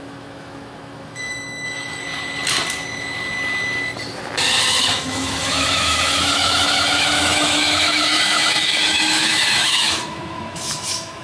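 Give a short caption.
RC rock crawler's electric drive motor and gearbox whining in short bursts, with knocks and clatter as the big tyres and chassis climb over bricks.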